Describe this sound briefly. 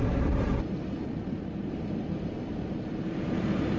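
John Deere 5065 tractor's diesel engine running steadily while the tractor moves a long steel truss on its front-loader pallet-fork extension.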